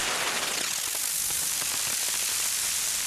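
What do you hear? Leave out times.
Two Explode Crackling Bird flying spinners lifting off.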